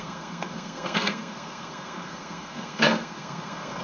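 Handling noises of hands working the hoses and fittings at a KTM 125 Duke's fuel tank: a light rustle about a second in and a louder short clack about three seconds in, over a low steady background.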